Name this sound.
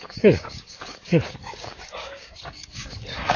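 voice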